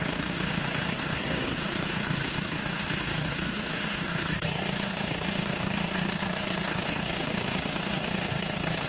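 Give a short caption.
Motorised water pump running steadily with a dense mechanical hum. It jumps abruptly in level and tone a few times.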